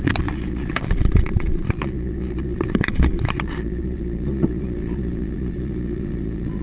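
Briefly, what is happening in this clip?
Car engine running at low speed as the car drives off slowly, a steady low rumble.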